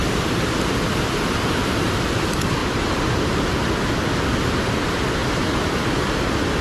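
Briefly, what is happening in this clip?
Steady rush of a mountain headwater stream, water pouring over rocks and small falls.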